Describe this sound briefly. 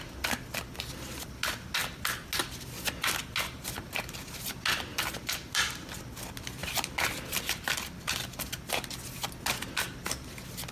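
A tarot deck being shuffled overhand by hand.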